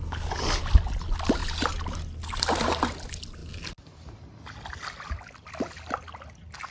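Hooked bass thrashing and splashing at the water's surface beside the boat, in a run of irregular splashes.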